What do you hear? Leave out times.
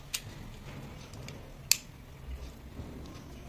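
Small plastic parts of a solar robot kit being handled and pressed together: a few sharp clicks and taps.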